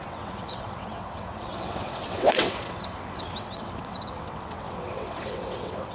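A golf tee shot: the club swings and strikes the ball with one sharp crack about two and a half seconds in. Birds chirp faintly throughout.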